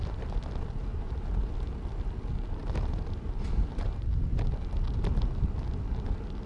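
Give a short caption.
Wind rushing over the microphone of a camera mounted on a moving road bike: a steady low rumble.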